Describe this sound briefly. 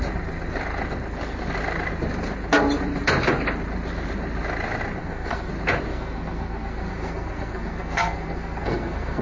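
Rubbish truck at work.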